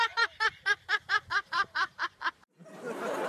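A person laughing in a rapid, high-pitched ha-ha-ha that stops abruptly about two and a half seconds in. Then applause and cheering start.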